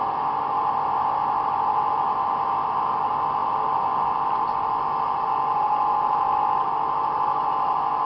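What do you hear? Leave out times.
Mobile foam-concrete mixing and pumping unit running with a steady mechanical hum.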